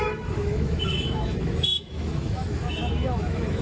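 Busy street sound: a steady din of traffic and crowd voices, cut through by several short vehicle horn toots, the first and longest right at the start.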